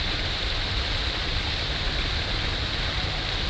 燕潭, 臺南公園, Tainan City - Sitting next to the pool
Sitting next to the pool, Traffic sound
Tainan City, Taiwan